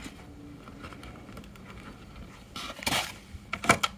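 Handling of a polystyrene foam packing insert: low scuffing while it is lifted, then a short scrape and a few light clicks as it is set down and handled.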